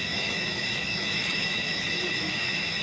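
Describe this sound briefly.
Steady night chorus of insects such as crickets: a continuous shrill trilling at several high pitches at once, unbroken throughout.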